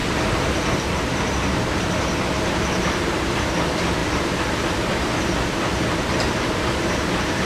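Steady machine noise of a restaurant dish room, a constant hum and hiss from the commercial dishwashing machine and kitchen ventilation, unbroken throughout.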